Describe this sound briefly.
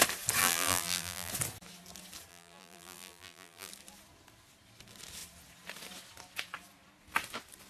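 Weeds being pulled up by hand from dry, mulch-covered soil.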